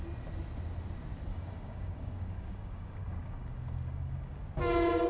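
Long Island Rail Road train arriving at the station: a steady low rumble, then the train's horn sounds once for about a second near the end.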